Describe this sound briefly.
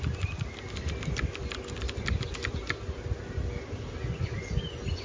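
Birds chirping over a steady low rustling noise.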